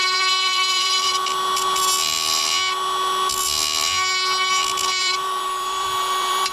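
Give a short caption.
A small handheld electric power tool running steadily with a high motor whine, its sound changing and dipping briefly several times as it works on the part.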